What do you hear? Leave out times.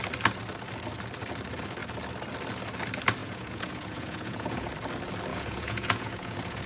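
Addi Express circular knitting machine running continuously, its plastic needles clattering steadily as the carriage goes round.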